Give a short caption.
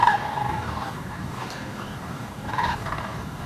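Flock of sandhill cranes calling in the distance, a scattered chorus of rolling calls.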